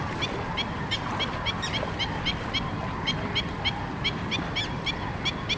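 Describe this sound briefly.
Birds calling at dawn at a wetland.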